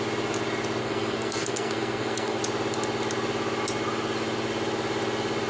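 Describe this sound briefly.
A steady machine hum with several fixed tones runs at an even level, like a motor running nearby, with a few small sharp clicks of screws and a screwdriver on the pump's metal body.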